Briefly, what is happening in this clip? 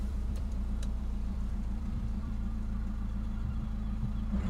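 Citroën C3 Picasso's 1.6 HDi four-cylinder turbo diesel idling steadily just after being started, heard from inside the cabin.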